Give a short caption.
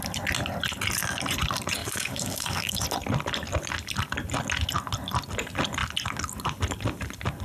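Close-miked chewing of raw seafood sashimi: dense, irregular wet clicks and smacks of a mouth working.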